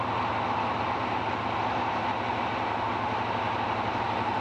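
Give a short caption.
Diesel train engines running steadily. Early on.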